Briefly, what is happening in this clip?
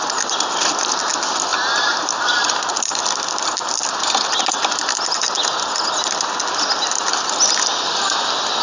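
A hawfinch pecking and cracking seeds at a feeder: irregular sharp clicks and taps, bunched in spells.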